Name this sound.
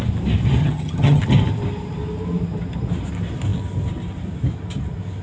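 tram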